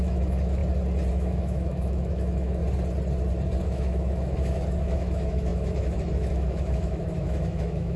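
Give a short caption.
Articulated city bus riding, heard from beside the articulation joint: a steady low rumble with a thin, drawn-out squeal that comes and goes. The squeal is the noise fault of the bendy section.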